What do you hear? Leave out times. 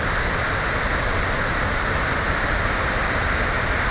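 Floodwater released from a dam spillway, rushing and churning downstream as rapids: a loud, steady rush of water.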